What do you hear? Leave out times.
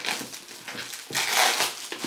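Black plastic parcel wrapping being torn open and pulled off a box by hand: continual crinkling and ripping with many irregular sharp crackles.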